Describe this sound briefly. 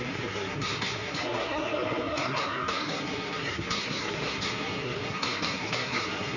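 An express train's passenger coaches running through the station at speed: a loud, steady rumble of wheels on rail with rapid clicks over the rail joints.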